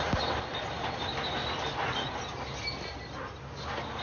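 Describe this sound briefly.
Heavy construction machinery running steadily, a low engine drone under metallic grinding and clanking.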